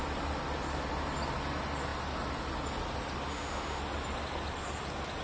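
Steady outdoor background noise dominated by a low rumble, with one short sharp click near the end.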